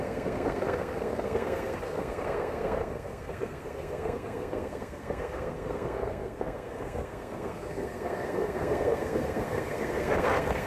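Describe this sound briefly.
City street traffic heard from a moving vehicle: a steady, swelling mix of engine and tyre noise from cars and motorbikes, with wind on the microphone.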